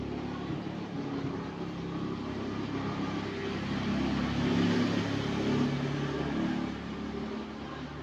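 A motor vehicle's engine running, growing louder to a peak about four and a half seconds in and then fading away.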